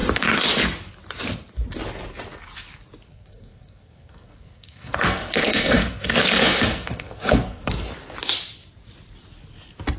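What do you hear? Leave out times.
Hands kneading, stretching and pressing thick slime, giving sticky squelches and dense crackling clicks of air pockets bursting.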